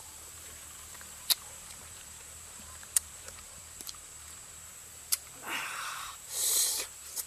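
Ripe jackfruit being eaten by hand: a few single sharp lip smacks, then, about two-thirds of the way in, two short wet tearing sounds as a sticky, stringy pod is pulled apart and bitten.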